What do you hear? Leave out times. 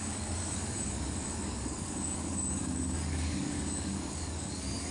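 Witespy quadcopter's electric motors and propellers whining steadily as it hovers and flies, the pitch rising and falling now and then as the throttle changes.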